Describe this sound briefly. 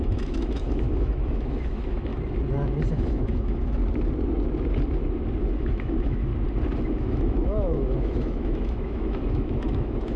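Steady wind buffeting and road rumble on an action camera's microphone while riding an e-bike along a paved path.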